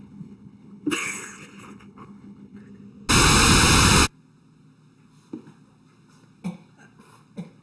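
A loud, even burst of TV-static hiss about a second long, cutting off suddenly: a static transition effect between clips. About a second earlier, a sudden loud sound fades out over about half a second.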